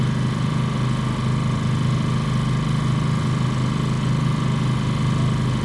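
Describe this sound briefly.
An engine idling steadily: a constant low hum that keeps the same pitch and level throughout.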